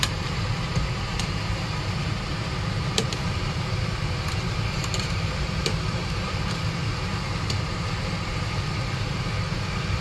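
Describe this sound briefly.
A steady low rumbling hum, with a few light clinks of a metal ladle against the steel cooking pot as the greens are stirred.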